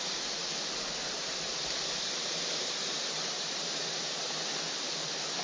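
Steady rush of water from a small waterfall spilling out of a culvert into a stream, an even hiss with no breaks.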